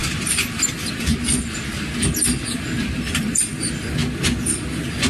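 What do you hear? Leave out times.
Small open-carriage tourist train in motion: a steady low rumble with continual irregular rattling and clattering from the carriage.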